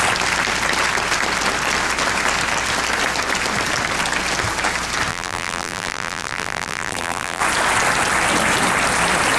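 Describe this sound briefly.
Audience applauding, many hands clapping together.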